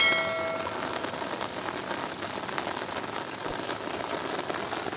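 Heavy rain falling on floodwater, a steady hiss of drops hitting the water surface. A short ringing chime sounds right at the start and fades within about a second.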